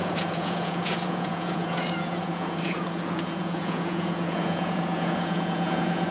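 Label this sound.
cat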